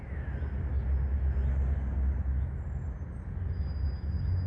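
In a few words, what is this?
ambient noise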